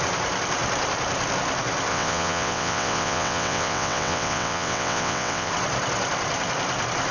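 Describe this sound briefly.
Multi-head computerized embroidery machine stitching: a steady, continuous mechanical clatter of the needle heads at work.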